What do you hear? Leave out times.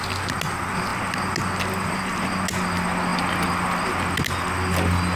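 Heavy-duty KitchenAid kitchen shears snipping through a gar's hard armored scales along its back, a series of about nine sharp, irregular crunches; the crunch is the sound of how tough the armor plating is. A low steady hum runs underneath.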